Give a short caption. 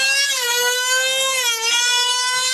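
High-pitched whine of small two-stroke model engines on control-line combat airplanes circling on their lines.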